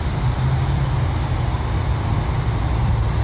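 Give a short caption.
Jet airliner engine noise: a steady low rumble with a thin, high whine held throughout.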